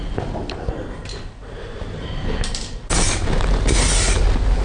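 Aerosol spray can of etch primer spraying onto a bare engine block, hissing in bursts that begin about three seconds in.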